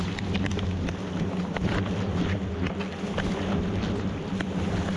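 A swarm of agitated ong vò vẽ (hornets) buzzing in a steady drone around their broken-open nest, the sign of a nest with brood that the colony is defending. Short clicks and crackles of the papery comb being handled run through it.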